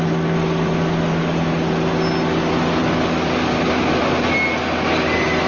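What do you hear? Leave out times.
Heavy machinery running steadily as a Kenworth dump truck tips its bed of corn silage into a Balzer silage deck: a constant engine hum, with short high squeals now and then.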